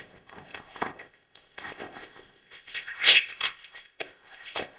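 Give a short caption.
Invisible tape being pulled off the roll, torn and pressed onto plastic-packaged baby products, in scattered light crackles and clicks.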